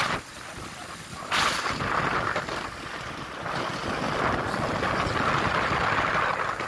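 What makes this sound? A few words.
wind noise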